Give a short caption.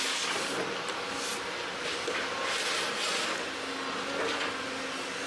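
Hydraulic excavator's diesel engine running steadily, with several bursts of hissing, rushing noise as the machine works.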